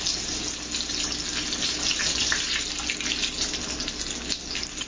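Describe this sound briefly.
Starch-coated milkweed seedpods deep-frying in a pot of hot oil: a steady, crackling sizzle.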